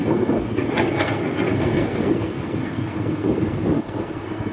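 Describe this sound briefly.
Tata Hitachi hydraulic excavators' diesel engines running steadily under working load, with clusters of clanks and knocks from the machines and rock.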